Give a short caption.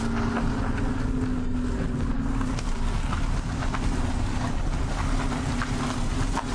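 Steady running rumble heard from inside a moving vehicle, with a low wavering hum under it.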